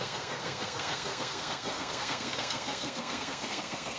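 Two steam locomotives, Nos. 630 and 4501, double-heading a passenger train past close by: a steady rumble with wheels clattering over the rails.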